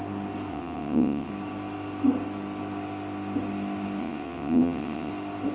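Arçelik 5083 front-loading washing machine tumbling an overloaded wash drum: a steady motor hum, with the wet clothes dropping and sloshing in a soft thud about once a second.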